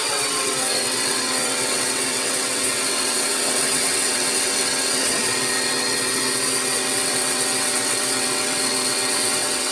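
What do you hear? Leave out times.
Portable electric pressure washer running steadily as it sprays, its motor and pump giving a whine of several steady tones.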